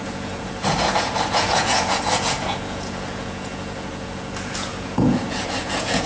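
Quick scraping and rubbing strokes from raw chicken gizzards being cleaned, their yellow inner lining being scraped away. The strokes run for about two seconds starting half a second in, then ease off, with a sharp knock about five seconds in and another near the end.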